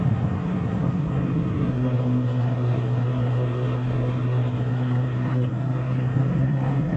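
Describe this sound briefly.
Loud in-cabin sound of a 1971 Datsun 240Z's swapped-in 327 small-block Chevy V8 running steadily at track pace, its pitch drifting gently up and down with the throttle through the corners.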